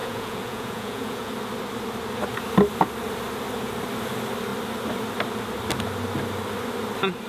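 Dense, steady buzzing of a mass of honey bees being shaken out of a package into a hive. Two sharp knocks come close together about two and a half seconds in.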